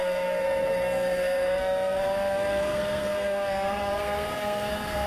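40cc water-cooled two-stroke racing minibike engine running flat out at high revs, heard from on board, its pitch creeping slightly upward.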